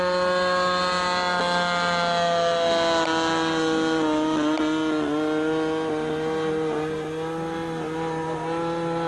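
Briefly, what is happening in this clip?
Small engine and propeller of a radio-controlled scale model Fairchild PT-19 trainer in flight, a steady buzz that wavers in pitch.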